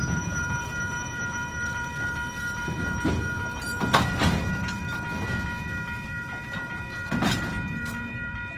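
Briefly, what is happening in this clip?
Level-crossing warning bell ringing steadily as double-stack container well cars roll slowly over the crossing, with the low rumble of the wheels.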